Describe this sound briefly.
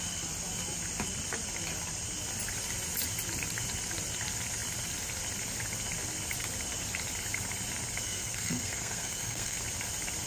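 Fritters sizzling as they deep-fry in oil in a clay pot, with crickets chirping steadily.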